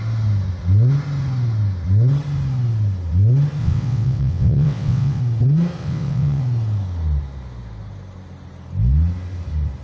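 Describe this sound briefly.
Lexus IS 350's 3.5-litre V6 running through a Tsudo SP2 dual axle-back exhaust.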